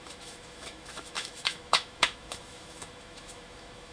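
A tarot card deck being shuffled by hand: a string of irregular, crisp card snaps and slaps, the loudest about two seconds in.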